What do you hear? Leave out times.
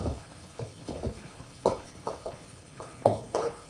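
A metal spoon stirring and scraping in a cooking pot: a string of irregular clinks and scrapes, a few of them ringing briefly.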